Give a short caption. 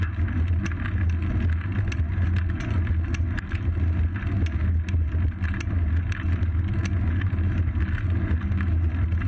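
Loud, steady low rumble of wind buffeting and road vibration picked up by a GoPro Hero 2 in its housing on a bicycle's seat post while riding along a paved street, with frequent small knocks and rattles from bumps in the road.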